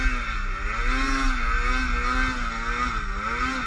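Polaris 800 Pro-RMK snowmobile's two-stroke twin engine running hard through deep snow, its pitch rising and falling about once a second as the throttle is worked.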